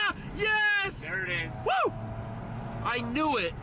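Voices in a moving car, short bursts of talk or exclamations that are not clear enough to make out, over the steady low drone of the car's engine and road noise in the cabin.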